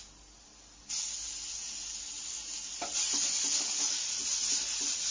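Onions frying in oil in an aluminium kadai with paste just added: a sizzle starts suddenly about half a second in and grows louder about two and a half seconds in, while a spatula stirs the pan.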